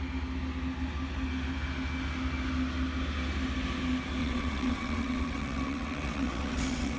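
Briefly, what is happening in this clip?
BNSF freight train approaching and passing, its lead diesel locomotives running with a steady low drone and hum that grow steadily louder as they near.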